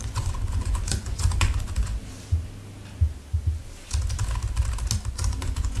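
Typing on a computer keyboard: quick runs of keystrokes, with a short lull in the middle before a second run of typing.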